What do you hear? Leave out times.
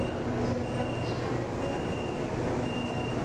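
Metro car's door-closing warning.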